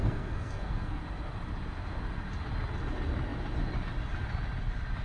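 Steady low rumble of road traffic on a wide multi-lane road.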